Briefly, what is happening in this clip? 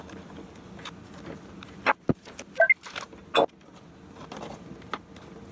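Scattered plastic clicks, taps and knocks of a Roomba 650 robot vacuum being put back together by hand, with a screwdriver working on its screws.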